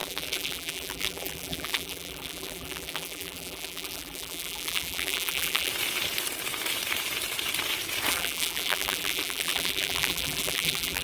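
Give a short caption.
Dog scooter wheels rolling over a gravel and leaf-strewn track.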